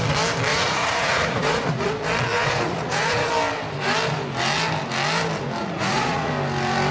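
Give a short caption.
LS V8 engine of a Holden VY ute held at high revs through a burnout, the rear tyres spinning on the pad, the engine repeatedly hitting the rev limiter.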